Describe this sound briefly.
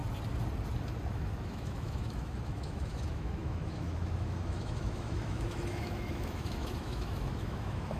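Steady city traffic noise: a low rumble of passing vehicles.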